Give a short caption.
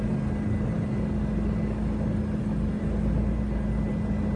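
Helicopter cabin noise during take-off: the turbine and rotor run loud and steady with a deep constant hum.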